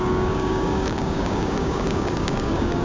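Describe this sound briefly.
Kawasaki ZX-10R's inline-four engine running steadily while the bike is ridden.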